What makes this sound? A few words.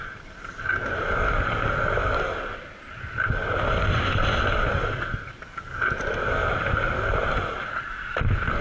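skateboard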